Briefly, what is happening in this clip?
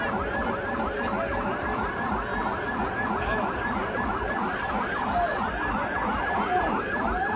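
Several motorcade escort sirens sounding at once: many fast, overlapping yelping sweeps.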